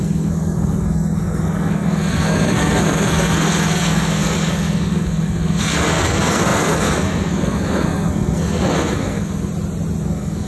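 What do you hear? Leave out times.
Ocean surf washing up a sandy beach.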